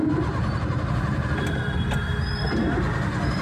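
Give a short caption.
Busy street traffic: motor vehicle engines running in a low continuous rumble, with voices of people nearby and a few short sharp clicks.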